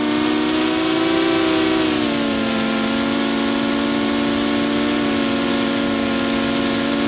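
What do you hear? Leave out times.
DJI Phantom 2 quadcopter's motors and propellers humming steadily in flight, heard from a camera mounted on the drone.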